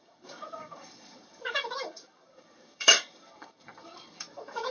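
A brass ladle clinking against a brass pot as food is scooped out and served, with one sharp clink about three seconds in. Fainter calls are heard in the background.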